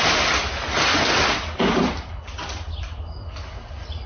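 Crumpled brown packing paper rustling and crackling as it is pulled out of a cardboard box and thrown down. The rustling is strongest just over a second in and ends with a sharp click a little before two seconds. After that come only faint, scattered rustles.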